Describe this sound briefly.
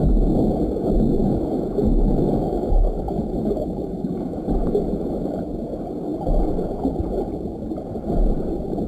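Muffled, low rushing and gurgling of water, uneven, with irregular deep thumps.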